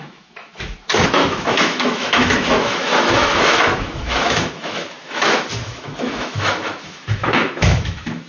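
Rafter vent baffles being handled and pushed into place between roof rafters: rustling, scraping and irregular knocks. The loudest knock is about a second in, with another sharp one about seven and a half seconds in.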